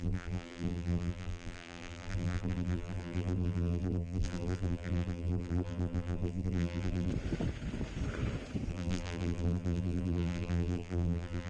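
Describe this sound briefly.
Wind buffeting a GoPro microphone on a mountain bike moving fast down a dirt singletrack, mixed with tyre noise on the trail and occasional clicks and rattles from the bike.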